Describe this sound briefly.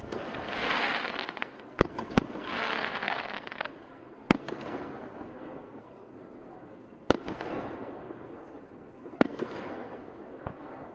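Aerial fireworks going off one after another.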